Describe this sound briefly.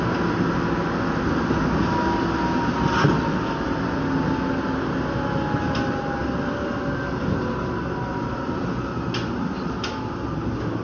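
Onboard running noise of a Seoul Line 1 rheostat-controlled electric train at speed.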